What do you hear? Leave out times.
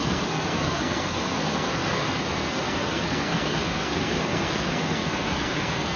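Steady rush of a brook flowing through a narrow rocky marble gorge, an even, unbroken noise.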